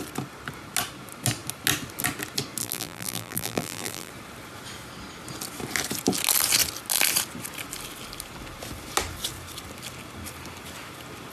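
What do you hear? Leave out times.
Homemade slime being stretched, folded and squeezed between the hands, crackling and giving irregular sharp pops.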